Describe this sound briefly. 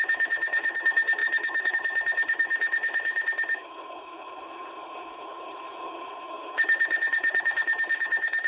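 Weather alert radio on NOAA Weather Radio: short bursts of data tones over static.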